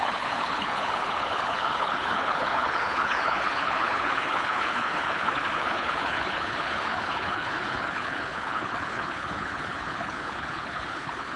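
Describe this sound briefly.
A small stream flowing, a steady rushing babble of running water.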